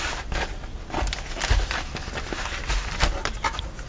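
Plastic mailer bag and thin foam wrap rustling and crinkling in irregular handling noises as a package is unwrapped by hand.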